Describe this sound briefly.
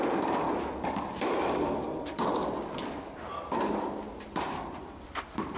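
Tennis ball being struck back and forth by rackets in a baseline rally.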